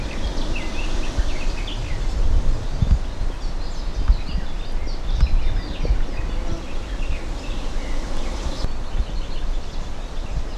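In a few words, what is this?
wind and birds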